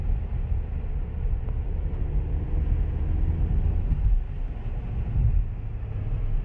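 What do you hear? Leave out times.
The turbocharged 2.0-litre four-cylinder engine of a 2019 VW Jetta GLI, fitted with a catted downpipe on the stock exhaust, heard from inside the cabin during an acceleration pull.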